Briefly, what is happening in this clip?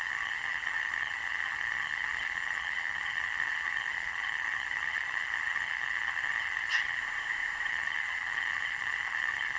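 LokSound Select sound decoder in an Atlas RS-1 model locomotive playing its Alco 244 twelve-cylinder diesel sound at a steady idle through the model's small speaker, thin and without bass.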